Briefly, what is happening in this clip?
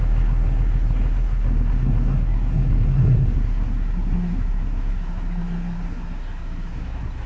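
A 12-inch subwoofer in a homemade 8th-order bandpass enclosure plays a steady sine-wave bass tone with overtones above it, heard inside an SUV. The tone is lowered from the high 30s to the high 20s of hertz, and it grows gradually quieter as the pitch drops: the box rolling off at the low end.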